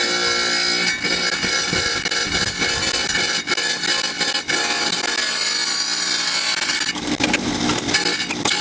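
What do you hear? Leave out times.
Wet tile saw running, its diamond blade grinding through a glass beer bottle as the bottle is turned against it.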